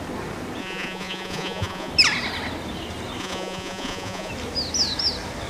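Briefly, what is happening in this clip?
Birds calling and chirping.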